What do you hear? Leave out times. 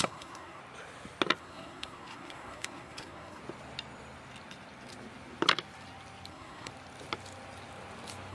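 A knife cutting up a whole raw chicken on a wooden cutting board.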